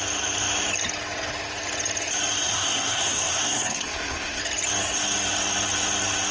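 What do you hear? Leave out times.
Milling machine spindle running steadily while a twist drill cuts through a metal casting lug in several separate pecks, each a hissing cutting noise.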